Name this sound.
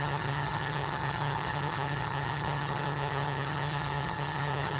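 blender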